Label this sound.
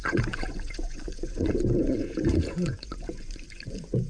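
water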